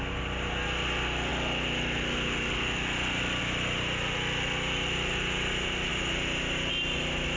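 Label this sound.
motor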